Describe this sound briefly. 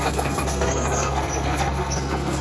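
Komatsu D31P bulldozer's diesel engine running steadily, with many short clicks and knocks throughout.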